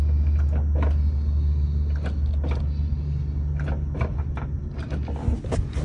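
Cessna 150 toe-brake pedal pumped repeatedly by foot: a series of light clicks and knocks about every half second, over a steady low rumble. The pedal is being pumped to push fluid through the repaired brake line and check it for leaks.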